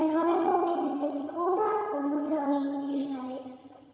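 A woman speaking, one voice in a pitch range typical of a woman or child; it trails off near the end.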